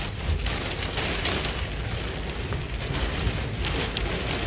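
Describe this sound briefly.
Heavy rain beating on a car's windshield and body, heard from inside the car, rising and falling in gusts over a deep steady rumble.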